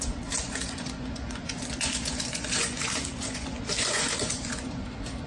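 Trading cards being handled and sorted: scattered light clicks and rustles of glossy card stock. There is a louder clatter a little under four seconds in.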